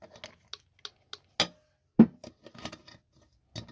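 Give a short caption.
Scattered knocks, clicks and scratching of small objects being handled.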